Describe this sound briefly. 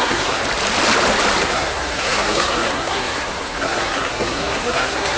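Shallow river rushing and splashing over a rocky riffle: a steady, unbroken water noise with a slight swell and ebb.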